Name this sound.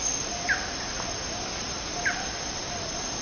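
insect chorus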